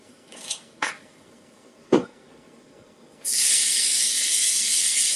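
Two sharp knocks, the second louder, then a kitchen tap is turned on about halfway through and water runs steadily into the sink with an even hiss.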